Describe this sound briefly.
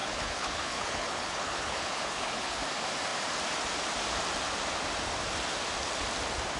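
Atlantic surf breaking and washing up the beach in a steady rush.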